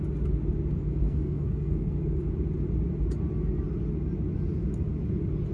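Boeing 737-800 cabin noise: a steady low rumble of the CFM56-7B engines and airframe, with a constant low hum and a few faint clicks.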